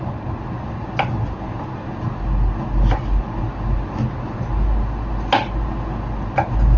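A few scattered sharp clicks and knocks, the loudest about five and a half seconds in, over a faint low rumble.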